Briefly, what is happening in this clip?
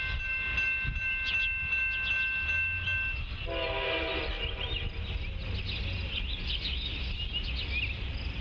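An approaching Amtrak passenger train sounding its air horn in long blasts, about three of them.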